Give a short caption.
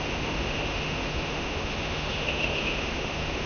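Steady forest ambience hiss from a nest-camera microphone.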